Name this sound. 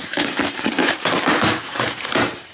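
cardboard box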